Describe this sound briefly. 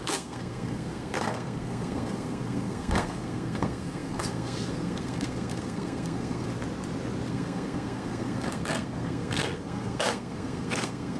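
Clear plastic film crackling and rustling in about a dozen short bursts as it is pulled from a roll, smoothed and cut with a knife on a stainless steel worktable. A steady low hum runs underneath.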